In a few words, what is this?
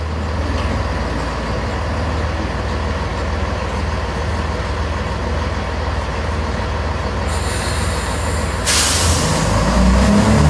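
diesel train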